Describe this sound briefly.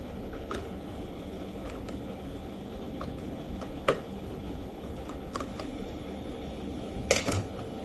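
Scattered plastic clicks and taps as the keyboard of a Toshiba Satellite C650 laptop is pried from its latches and lifted out of the case.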